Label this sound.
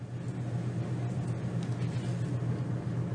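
background hum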